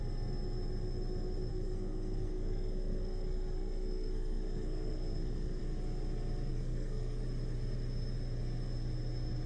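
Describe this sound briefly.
Heavy engine running steadily, the sound of a working crane: a constant low rumble with a thin high whine above it.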